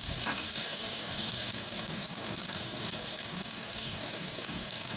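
Thick strip loin steak searing on the grate of a charcoal kamado grill fired to around 650 degrees: a steady sizzle with scattered crackles and pops.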